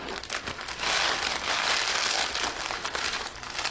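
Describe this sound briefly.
Paper and cardboard packaging rustling and crinkling as a cosmetics gift box is opened and a fabric pouch and tissue-wrapped items are handled, with many small taps and clicks.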